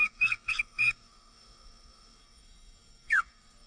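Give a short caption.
Osprey giving alarm calls while defending.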